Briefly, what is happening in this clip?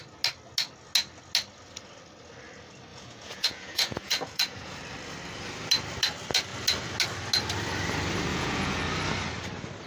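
Hand tools tapping and clinking on the metal of a stopped 4 hp F170 diesel engine as it is worked on: sharp ringing metal strikes in quick runs.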